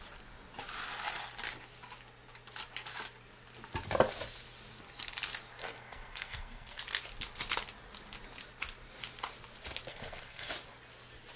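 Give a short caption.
Foil-wrapped trading-card packs crinkling and rustling as they are handled, pulled from cardboard boxes and stacked.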